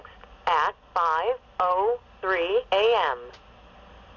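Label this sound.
voice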